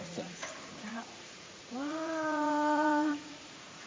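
A single drawn-out vocal sound, one held vowel-like tone of about a second and a half, starting about halfway through, over a steady hiss of aerated water in the fish-rearing tanks.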